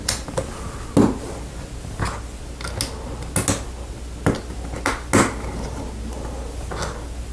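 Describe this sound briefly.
Plastic LEGO plates clicking as they are pressed onto the studs of slope bricks: about ten sharp, irregular clicks, some in close pairs.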